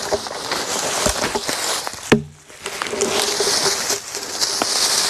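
A log pulled with a hookeroon scraping and dragging across dry leaf litter: continuous rustling and crackling of leaves and twigs, with a sharp knock about two and a half seconds in.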